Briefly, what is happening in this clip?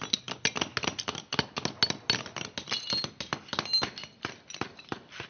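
Rapid hammer strikes on cast brake shoes held against a steel block, knocking off the excess casting flash.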